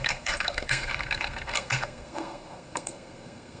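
Computer keyboard keystrokes deleting lines of code: a quick run of clicks over the first two seconds, then a single click about three seconds in.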